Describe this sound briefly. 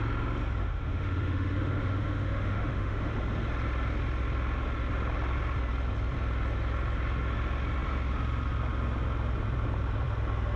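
Triumph Scrambler 1200 XE motorcycle being ridden, its parallel-twin engine running at a steady, even pitch.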